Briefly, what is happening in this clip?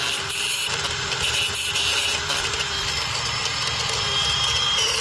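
Ryobi cordless angle grinder with a cut-off disc cutting through a miniature railway rail. The high motor whine drops and wavers under load as the disc bites into the metal.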